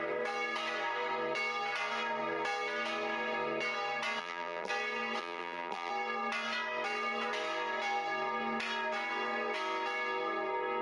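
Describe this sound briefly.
Full peal of three swinging church bells tuned D#, G# and B (one cast in 1508, one in 1925 by Böhler, one in 1952 by Oberascher), heard up close in the belfry.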